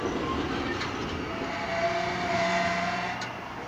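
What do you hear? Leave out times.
New York City Subway R32 train pulling out of the station, its wheels and traction motors rumbling as the cars roll past and fading away as the last car leaves.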